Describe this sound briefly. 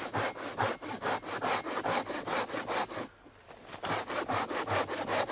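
Silky Bigboy folding saw cutting through the wall of a hollow, rotten tree stump in fast, even strokes.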